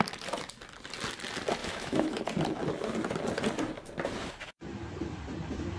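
Thin plastic produce bag crinkling and crackling as it is handled. About four and a half seconds in, the crinkling cuts off abruptly and gives way to steady background noise.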